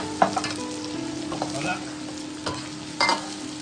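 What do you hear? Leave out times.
Metal ladle clanking and scraping against a wok while food sizzles in hot oil during a stir-fry.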